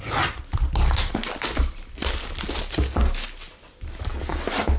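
Utility knife slicing through the seal of a cardboard trading card box: a run of scraping, tearing strokes with a couple of sharp clicks, about one and three seconds in, followed by cardboard being handled.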